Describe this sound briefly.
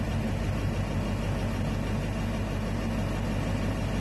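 Class 43 HST power car's MTU V16 diesel engine running steadily at a platform, with a deep hum.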